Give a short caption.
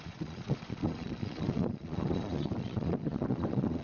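Horse-drawn, ground-driven sickle-bar mower cutting hay: a dense, rapid clatter of the reciprocating knife and gearing.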